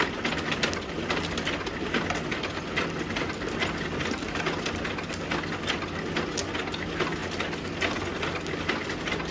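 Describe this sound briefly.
Mahjong tiles clicking and clacking as players draw them, set them down and discard them onto the felt of an automatic mahjong table: a near-continuous patter of small sharp clicks, with a low steady hum underneath.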